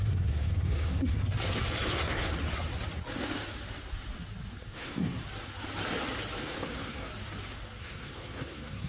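Jackfruit tree leaves and branches rustling in two short spells as someone climbs the trunk, over a low hum that stops about two and a half seconds in.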